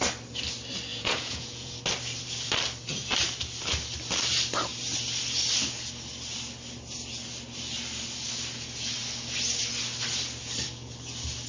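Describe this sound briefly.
Fabric of a pop-up play tunnel rustling and rubbing as a small child crawls through it on hands and knees.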